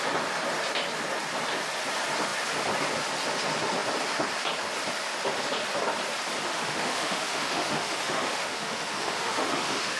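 Storm: heavy wind-driven rain beating on the windows, a steady dense hiss with the odd faint knock.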